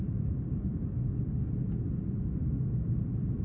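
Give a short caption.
Steady low rumble inside an Airbus A330-200 cabin over the wing: engine and airflow noise during the final approach and landing roll.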